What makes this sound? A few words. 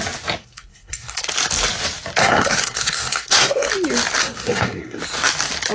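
plastic bag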